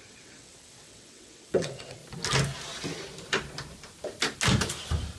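Bifold closet doors being pulled open: a run of knocks and rattles from the folding panels, starting about one and a half seconds in, with the loudest thump near the end.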